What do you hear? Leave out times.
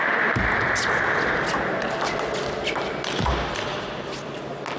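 Table tennis rally: a string of sharp clicks as the celluloid ball is struck by rubber-covered paddles and bounces on the table, with a few low thuds of the players' feet on the floor. Early on, fading crowd applause.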